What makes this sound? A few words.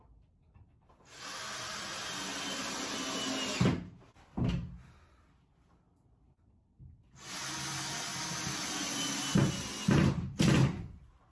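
drill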